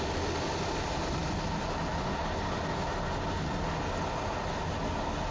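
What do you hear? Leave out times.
Train running at speed, heard from inside the locomotive's cab: a steady rumble of wheels on rail and the locomotive's running noise at an even level.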